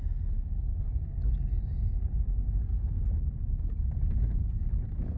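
Car in motion, heard from inside the cabin: a steady low rumble of engine and tyres on the road.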